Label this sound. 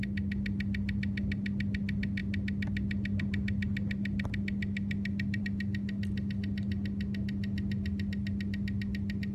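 watch movement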